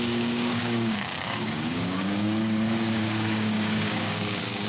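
Demolition derby car engines revving hard and held at high revs while the cars shove against each other with wheels spinning in the mud. The revs drop about a second in, then climb back and hold.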